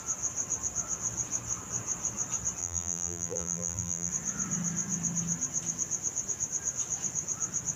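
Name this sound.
cricket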